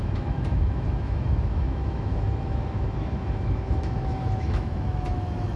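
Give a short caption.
Alstom Citadis Dualis tram-train running along the line between stops: a steady low rumble of wheels on rail.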